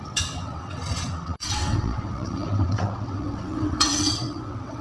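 A metal spoon clinking against a small stainless steel bowl of tomato sauce while sauce is scooped and spread on bread: a few separate clinks, the loudest cluster about four seconds in.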